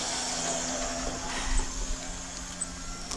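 Steady low hum of a motor vehicle's engine, which stops a little before the end. An even, faint high-pitched hiss runs underneath.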